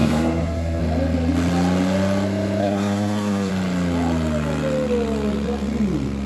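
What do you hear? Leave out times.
Diesel tractor engine revving hard under load as it drags a disc harrow.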